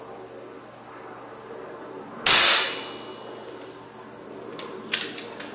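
.22 FX Dreamline PCP air rifle firing a single 24-grain slug: one loud, sharp report about two and a half seconds in, dying away within half a second, followed a couple of seconds later by a few quick sharp clicks.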